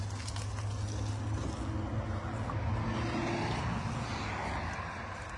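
A motor vehicle passing by: a steady low engine hum with a rushing noise that swells to a peak about three and a half seconds in and then fades.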